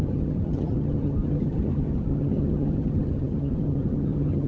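Cabin noise of an Airbus A320-214 rolling on the ground: its CFM56 engines running and the undercarriage rumbling, heard from a window seat over the wing. A loud, steady, deep rumble.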